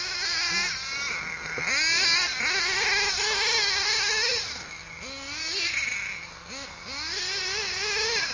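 HPI Savage nitro RC monster truck's LRP Z28R Spec 3 .28 nitro engine, breathing through a three-chamber tuned exhaust, revving up and down again and again as the truck is driven. It drops back to a steady idle twice between the bursts of throttle.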